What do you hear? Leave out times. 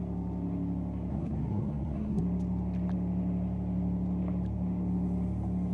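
Boat engine running steadily at an even pitch, a constant low hum.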